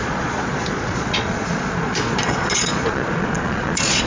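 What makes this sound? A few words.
ratchet wrench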